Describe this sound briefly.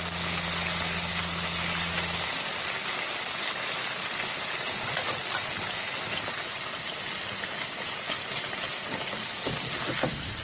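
Marinated chicken pieces on the bone frying in hot oil in a cast-iron wok. A few light clicks come first as the oil heats.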